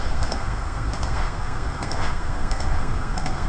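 Computer mouse buttons clicking, a string of separate clicks about half a second apart, as PCB traces are routed by hand. A low steady hum runs underneath.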